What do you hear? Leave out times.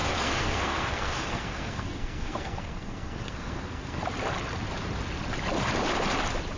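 Open-sea ambience: waves washing with wind noise.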